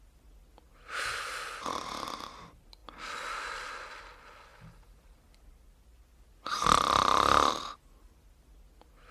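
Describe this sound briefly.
Slow, heavy breathing.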